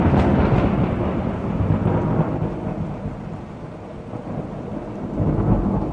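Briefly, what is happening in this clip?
Thunder rolling over steady rain.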